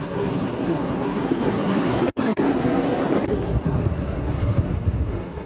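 Rough ocean surf breaking and washing up the beach, with wind buffeting the microphone; the sound drops out for an instant a little over two seconds in.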